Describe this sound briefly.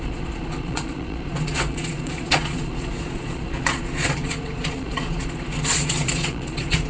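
Trading cards and their plastic holders and foil pack wrapping being handled: scattered light clicks, taps and crinkles over a steady low hum.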